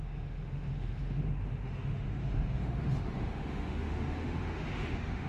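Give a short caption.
Car engine and road noise heard from inside the cabin while driving, a steady low rumble.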